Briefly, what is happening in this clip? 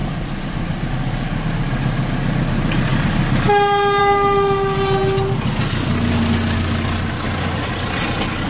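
Philippine National Railways diesel locomotive sounding its horn in about seven blasts, short and long, as it approaches. Its engine and wheels grow steadily louder as the train comes up and passes close by.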